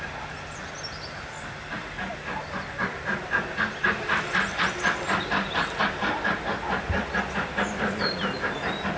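Steam locomotive 63395, an LNER Q6 0-8-0 freight engine, working a freight train. Its exhaust beats come in faintly about one and a half seconds in and grow louder as it approaches, then hold at an even rhythm of about four beats a second.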